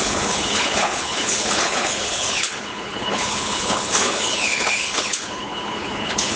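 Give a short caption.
Car assembly line floor noise: a steady machinery hum with a constant tone and hiss, overlaid with scattered clicks and clatter of tools and parts.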